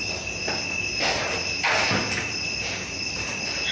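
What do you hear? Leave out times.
Crickets chirping, a faint steady trill with a pulsing higher note, with a few soft scuffs or steps.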